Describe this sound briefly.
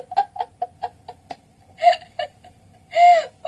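A woman laughing hard.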